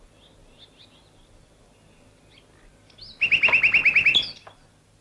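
A hearse's rear door creaking open about three and a half seconds in: a loud, high squeaky trill of about ten quick pulses lasting about a second. Faint high chirps come earlier.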